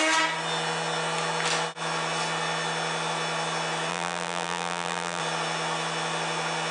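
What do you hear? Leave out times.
A power tool cutting wood, its motor running at a steady pitch under load.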